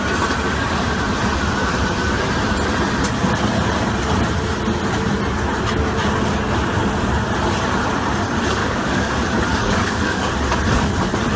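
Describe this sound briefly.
Violent storm wind blowing past buildings: a loud, steady rushing noise with no let-up, as debris flies through the air.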